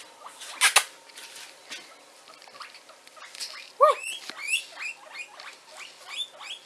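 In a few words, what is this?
guinea pig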